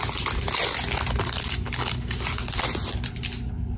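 The wrapper of an Opening Day baseball card pack being torn open and crinkled by hand: a dense crackling, loudest about a second in, that stops near the end.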